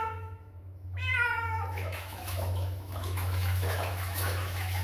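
A wet cat meowing twice, long falling meows, while it is bathed in a plastic basin of water. After about two seconds the meows give way to water splashing and sloshing as hands scrub the cat.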